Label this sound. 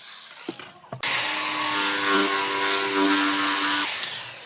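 jigsaw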